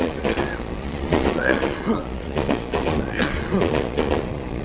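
Taiwan Railway EMU3000 electric multiple unit running along the platform, its wheels clattering over the rail joints in an uneven series of knocks over a steady rumble.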